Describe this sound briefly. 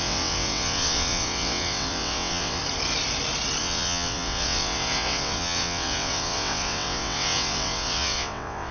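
Tyre cleaner going onto a car tyre from a hand pump sprayer: a quick run of clicks.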